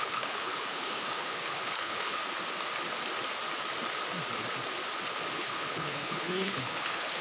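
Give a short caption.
Steady rushing of shallow stream water over rocks, with two thin, steady high tones above it.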